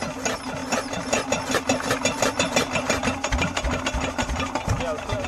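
Small single-cylinder diesel pump engine turning over with a fast, even knocking, a few heavier thumps partway through, and dying away near the end.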